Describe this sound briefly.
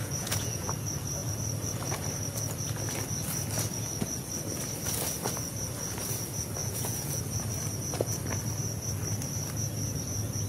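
Insects trilling in a steady, high, pulsing drone, faint, with a low hum underneath and a few light ticks.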